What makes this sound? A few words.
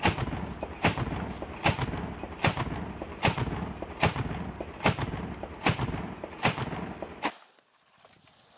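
shotgun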